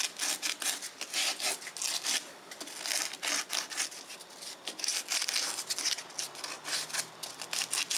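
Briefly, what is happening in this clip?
Sandpaper on a hand-held sanding block rasping against a wooden bowl blank spinning on a wood lathe, in long passes with short lulls between them, over a faint lathe motor hum. The sanding is taking off torn, fuzzy wood fibres left on the turned surface.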